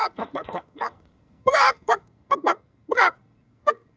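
A human voice doing a chicken impression: a string of short, separate clucking squawks, about one every half second.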